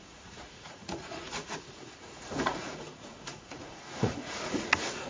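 Cardboard boxes rustling and bumping as the people inside them shuffle together: a scattering of short scuffs and knocks, starting about half a second in and getting busier from about halfway.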